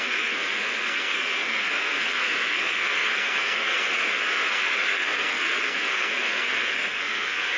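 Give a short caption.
Waterfall close by, its water crashing into a foaming plunge pool: a steady, hissing rush with little deep rumble.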